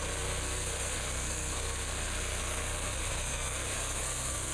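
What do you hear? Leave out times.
Portable band sawmill's small gasoline engine running steadily while the band blade saws lengthwise through a log, with a high hiss from the cut.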